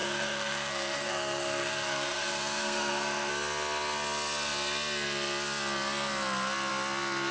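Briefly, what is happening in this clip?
A square-body 4x4 pickup's engine held at high revs under full load as the truck drags a weight-transfer pulling sled.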